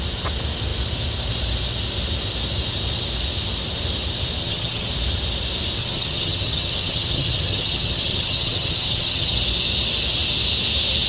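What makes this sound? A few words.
cicada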